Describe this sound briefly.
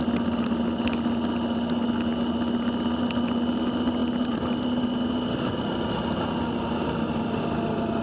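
Motorcycle engine running at steady road speed with wind noise.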